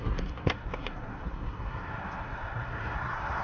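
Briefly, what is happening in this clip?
Wind rumbling on the microphone of a camera on a moving bicycle.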